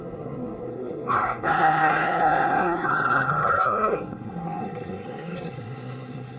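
A rooster crowing once, a long cock-a-doodle-doo lasting about three seconds, starting about a second in, over a steady low hum.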